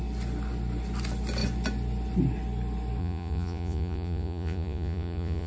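A few faint clicks and crinkles from handling a plastic zip bag and pieces of dried beef, over a steady low appliance hum; about two seconds in, a short, falling 'mm' from a man chewing.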